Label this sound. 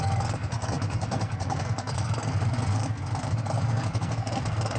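V8 engine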